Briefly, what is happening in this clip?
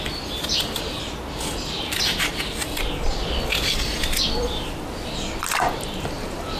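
Salad being tossed in a stainless steel bowl: leaves and cut vegetables rustle, and a metal utensil now and then clinks and scrapes sharply against the bowl.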